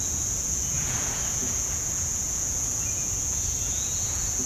Zombie West, Wildwood, Missouri, USA - Zombie West
Mountain biking specters captured descending into a holler of the Zombie West Trail. Trail adjacent to the old Lawler Ford Road, considered to be one the the most haunted roads on Earth.
Recording device cradled in a root wad.